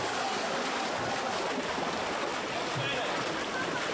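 Water splashing and churning as a team of firefighters paddles a narrow wooden boat hard through a pond, with voices shouting over it.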